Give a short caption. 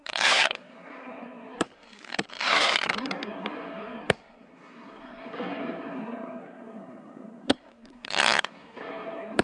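Consumer artillery shells from a Pyro Demon Holy Grail kit fired one after another: sharp cracks and about half a dozen loud booms, each trailing off in a long echoing rumble.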